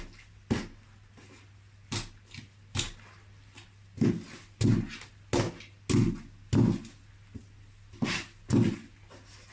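Black block-heeled suede boots stepping and stamping on kiwi fruit on a laminate floor: about a dozen separate thuds of heels and soles on the floor and on squashed fruit, loudest in the middle.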